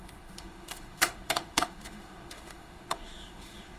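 Thick gram-flour batter being mixed by hand in a glass bowl, with a few sharp clicks of the hand knocking against the glass: three close together about a second in and one more about three seconds in.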